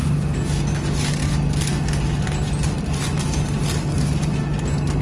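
A steady low hum with many small, scattered light clicks and rustles over it.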